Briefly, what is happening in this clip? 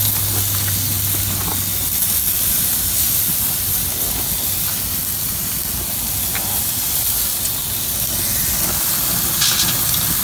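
Steaks searing on the hot grates of a gas grill.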